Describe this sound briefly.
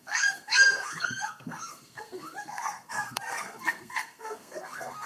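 A litter of young puppies whimpering and yelping, many short high cries overlapping one another almost without pause, with louder bursts of squealing at times.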